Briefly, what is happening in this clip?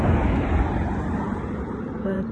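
A car driving past.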